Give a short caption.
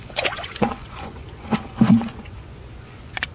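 Hands sloshing and splashing in shallow muddy water and pulling at wet straw while groping for fish, in irregular bursts.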